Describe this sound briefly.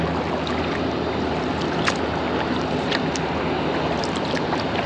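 Water splashing and lapping around a sea kayak being paddled, with a few small clicks and drips.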